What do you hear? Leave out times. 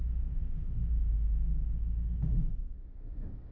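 City bus driving, its engine and road noise making a continuous low rumble.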